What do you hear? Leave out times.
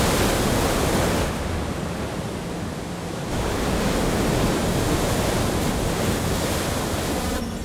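Loud rushing water, a flood torrent surging across dry land.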